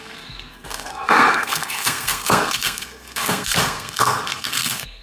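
Large kitchen knife chopping through a thin-crust pizza onto a wooden cutting board: a run of about eight sharp knocks over three or four seconds.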